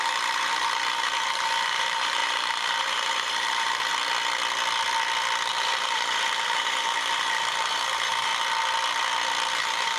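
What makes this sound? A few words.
impact wrench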